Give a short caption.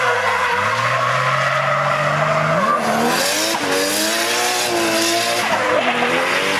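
Nissan S14 Silvia drifting, its engine revving up and falling back again and again through the corners, with tyres squealing as the car slides.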